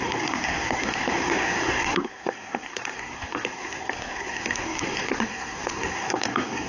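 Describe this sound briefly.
Heavy rain: big raindrops tapping sharply and irregularly close to the microphone over a faint hiss of rain, with a faint steady tone underneath.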